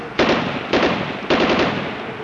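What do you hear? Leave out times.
Cap gun firing repeated sharp shots: some single cracks and some quick rapid-fire strings of several shots, each trailing off in a ring.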